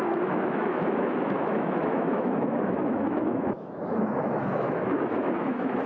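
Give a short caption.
Steady jet engine noise from F-16 fighter jets flying past overhead.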